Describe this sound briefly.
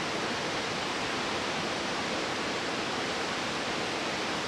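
Taughannock Falls, a tall waterfall plunging down a gorge wall into its pool: a steady, unbroken rush of falling water.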